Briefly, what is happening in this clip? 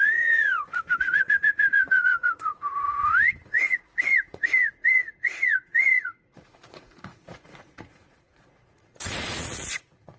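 A person whistling a tune of swooping rising and falling notes.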